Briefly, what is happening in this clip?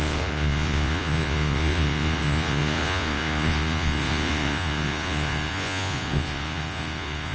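Container freight train rolling past: a steady low rumble of its wagons and wheels on the track, with scattered short knocks.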